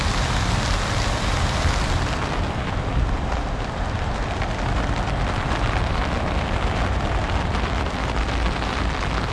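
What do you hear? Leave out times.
Heavy freezing rain coming down, a dense steady hiss with a low rumble underneath.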